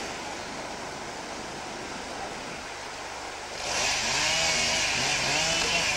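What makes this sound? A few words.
engine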